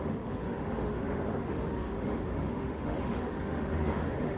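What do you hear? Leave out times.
A New Orleans St. Charles Line Perley Thomas streetcar running along its track, heard from aboard.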